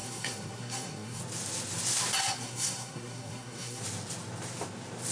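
Plastic shopping bag rustling in a few short bursts as skeins of yarn are lifted out of it, the loudest about one and a half seconds in, over a steady low hum.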